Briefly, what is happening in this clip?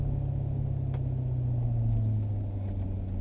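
2015 Corvette C7 Stingray Z51's V8 engine running while driven down a winding road, heard from inside the cabin.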